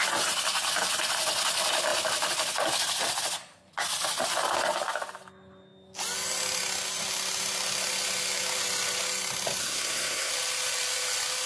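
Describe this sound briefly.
Engine parts being cleaned: a hand-held power tool runs in long steady stretches with one short stop in between.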